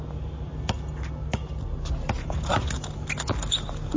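Basketball being dribbled on an outdoor hard court: a handful of separate bounces, each a little under a second apart.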